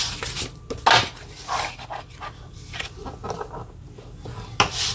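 Bone folder drawn along a groove of a Scor-Pal scoring board, scoring cardstock card bases two at a time: a short scraping stroke about a second in and another near the end, with faint paper rubbing and shifting between.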